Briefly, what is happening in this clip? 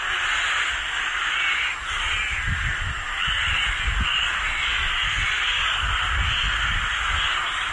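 A rook colony cawing in a dense, continuous chorus of many overlapping calls.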